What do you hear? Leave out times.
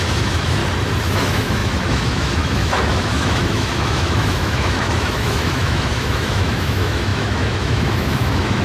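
Freight cars of a long mixed manifest train rolling past at speed: a steady rumble of steel wheels on rail with clickety-clack.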